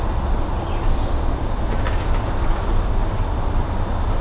Dorridge, West Midlands, UK - Garden 6
3 minute recording of my back garden recorded on a Yamaha Pocketrak